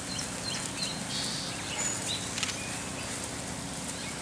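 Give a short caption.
Outdoor ambience.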